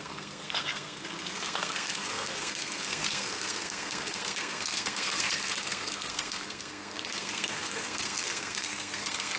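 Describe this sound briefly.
Vintage Märklin H0 model electric locomotives running on M-track: a faint, steady crackling hiss with scattered sharp clicks as wheels and pickup shoe roll over the track, over a steady low hum.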